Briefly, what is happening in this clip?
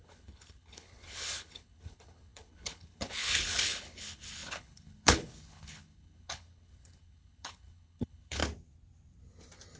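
A perforated sheet-metal cage being handled and fitted onto a projector chassis, with screws picked from a plastic parts bin.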